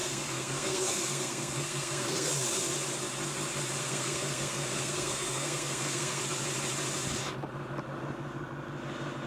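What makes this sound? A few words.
motorcycle engine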